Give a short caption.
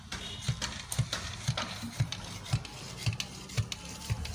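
Soil being dug and tamped by hand in a small pit of dry earth.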